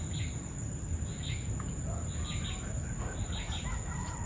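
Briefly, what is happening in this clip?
Evening countryside ambience: a steady high-pitched insect drone.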